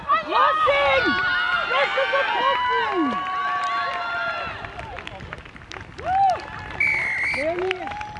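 Many voices, mostly high-pitched, shouting and cheering over one another, fading after about four seconds. Near the end comes a short referee's whistle blast, signalling a try.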